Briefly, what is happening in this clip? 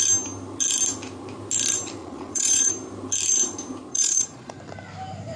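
Daido Daimos 1000 spinning reel being worked by hand.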